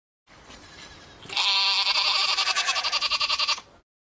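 A goat bleating: one long, quavering bleat about one and a half seconds in, after a second of faint hiss.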